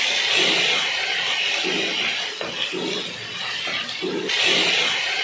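Chopped onions, tomatoes, potatoes and ginger-garlic paste sizzling in oil in a pan, with a wooden spatula stirring and scraping through them in irregular strokes. They are being sautéed until the raw smell of the paste goes.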